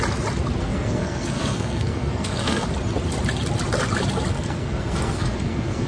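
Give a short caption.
Steady rush of flowing river water, with brief trickling sounds now and then.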